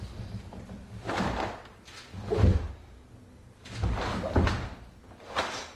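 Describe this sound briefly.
A karate kata being performed.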